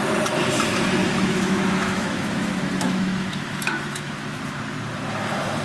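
A few sharp, scattered metallic clicks and taps from hand tools and screws as a plate is screwed back onto a small-engine carburetor. They sit over a steady low background hum.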